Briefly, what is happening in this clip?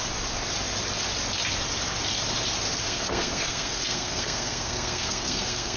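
Steady hiss of running water.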